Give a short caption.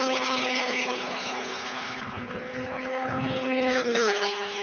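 Engines of several small-displacement 850 Promocional race cars running hard on track, their pitch dropping sharply several times as the cars go by and shift.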